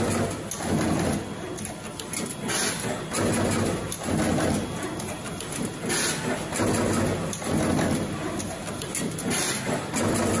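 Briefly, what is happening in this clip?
Automatic wire cut-strip-crimp machine running through its cycle.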